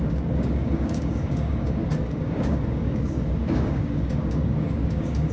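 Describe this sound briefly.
Inside the passenger saloon of a ScotRail Class 385 (Hitachi AT200) electric multiple unit running at speed: a steady low rumble from the train, with scattered light clicks.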